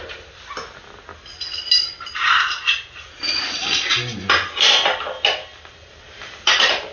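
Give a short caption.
Metal tools and brake hardware clinking and clanking on a mini bike's rear brake linkage as a combination wrench is handled: scattered sharp knocks, some with a brief metallic ring.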